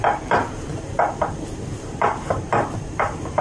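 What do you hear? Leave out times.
Silicone spatula pressing and scraping mashed boiled potato against a bowl.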